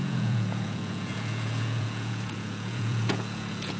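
Volvo V70's five-cylinder engine idling cold shortly after a hard, rough start, a steady low drone that swells slightly. About three seconds in, a sharp click as the driver's door latch opens.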